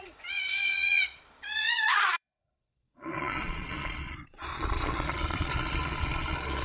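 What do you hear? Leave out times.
Three short, whiny calls from a coypu (nutria), each wavering and falling in pitch.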